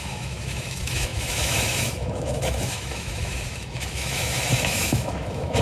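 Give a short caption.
A soapy foam sponge squeezed again and again by rubber-gloved hands in a pan of thick suds: wet squelching and fizzing crackle of bursting bubbles that swells with each squeeze.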